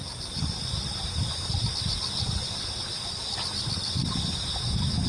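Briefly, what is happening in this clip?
Insects singing in the grass.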